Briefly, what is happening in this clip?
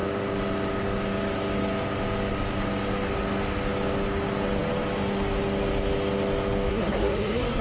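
Truck engine running to drive the hydraulic system of a Palfinger PK32080 articulating crane, with a steady hum and several held tones as the boom is retracted and raised.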